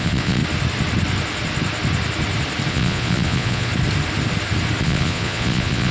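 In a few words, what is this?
vegetable cutting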